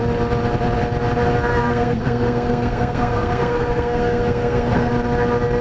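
A 2003 Kawasaki ZX-6R 636's inline-four engine holding a steady note while cruising at freeway speed, with a brief wobble in pitch about one and a half seconds in. Heavy wind rush is heard on the helmet microphone.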